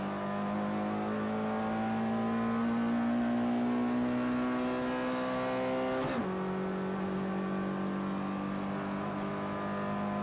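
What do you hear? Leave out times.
Race car engine heard from inside the cockpit, held at high revs under full throttle, its pitch climbing slowly.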